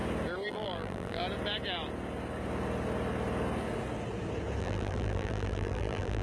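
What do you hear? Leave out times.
Swamp buggy engine running under way, a steady drone heavy in the low end.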